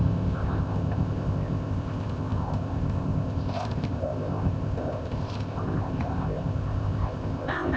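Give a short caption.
Steady low rumble of a moving vehicle's engine and road noise, heard from inside the vehicle.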